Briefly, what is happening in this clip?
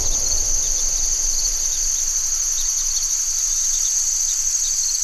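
Steady high-pitched chorus of insects in summer woodland, holding throughout.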